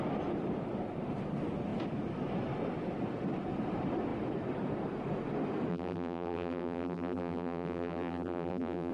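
Electric multiple unit train running slowly alongside the platform as it draws into the station: the steady noise of steel wheels on rail, with one faint click about two seconds in.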